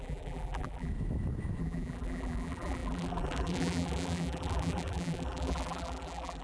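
A Voyager diesel multiple unit passing at speed beneath a bridge: the drone of its underfloor diesel engines and the rush of wheels on rail swell to their loudest as it goes under, about halfway through, then ease off as it runs away.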